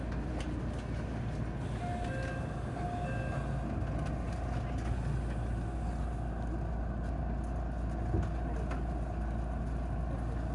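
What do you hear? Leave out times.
Steady hum of a JR Central 313 series electric train standing at the platform, heard from inside the cab, with station ambience.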